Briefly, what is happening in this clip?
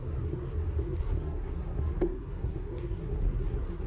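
Small boat's outboard motor running steadily: a low rumble with a constant hum.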